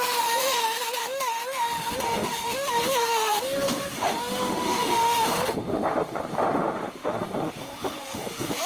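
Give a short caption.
Fei Lun FT012 RC racing boat's brushless motor and propeller whining under throttle.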